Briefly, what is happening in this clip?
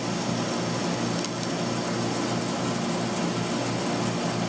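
Bandsaw running steadily with a constant motor hum, its narrow blade cutting notches into a thin template piece fed by hand.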